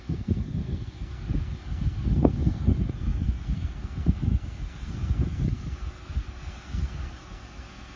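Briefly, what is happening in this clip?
Wind buffeting the microphone in uneven gusts.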